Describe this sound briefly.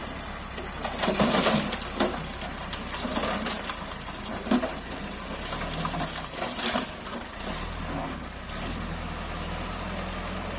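JCB backhoe loader's diesel engine running and working, its pitch rising and falling several times as the loader dumps soil and manoeuvres.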